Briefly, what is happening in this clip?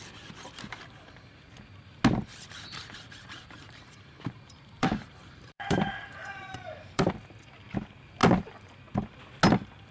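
Steel cleaver chopping stingray on a round wooden chopping block.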